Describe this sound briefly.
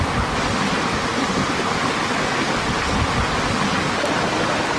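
Steady rushing of a small forest stream, with a few single sharp pops from the wood fire.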